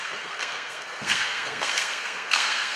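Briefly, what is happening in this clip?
Ice hockey play heard from the rink boards.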